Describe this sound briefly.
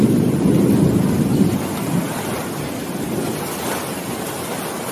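Steady heavy rain falling on leafy trees.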